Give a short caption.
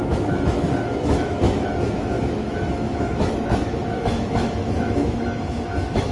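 A 115 series electric train pulling out of the station and running past.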